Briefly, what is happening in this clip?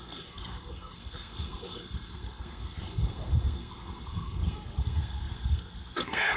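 A man drinking from a bottle close to a microphone.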